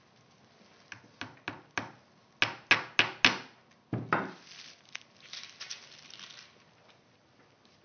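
Claw hammer tapping push pins into a wooden picture frame: a few light taps, then about four hard blows in quick succession around the middle and a couple more after, followed by a short rustle.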